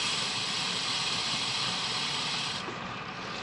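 Wind and road noise on a bicycle-mounted action camera while riding a road bike, with a brighter hiss for the first three seconds that cuts off sharply.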